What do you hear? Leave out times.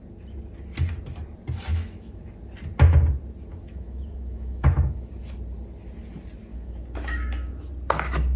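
Kitchen handling sounds: a string of separate knocks and thunks, like cupboard doors closing and items being set down.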